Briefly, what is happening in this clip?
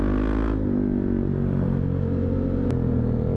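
KTM 690 Duke's single-cylinder engine, fitted with an Akrapovic exhaust and a GPR decat link, heard on board as the bike is ridden hard; the engine note climbs and drops several times.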